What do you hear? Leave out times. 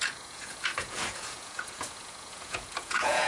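Small clicks and knocks of a Chevy HEI distributor cap being handled and seated onto the distributor housing.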